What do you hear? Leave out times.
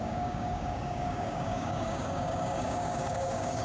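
Trenitalia E464 electric locomotive and its coaches pulling in: rolling noise growing louder.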